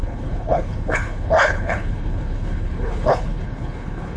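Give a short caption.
A dog barking.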